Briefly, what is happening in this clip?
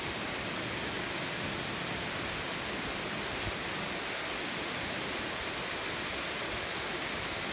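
Shallow river water rushing steadily over a concrete spillway.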